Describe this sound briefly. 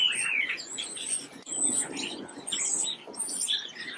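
House finches and sparrows chirping and twittering in a dense, overlapping chorus of short, high calls and quick falling notes.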